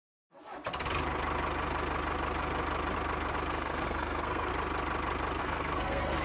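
A tractor engine running steadily at an even pace. It cuts in about half a second in and cuts off abruptly near the end, rising slightly just before it stops.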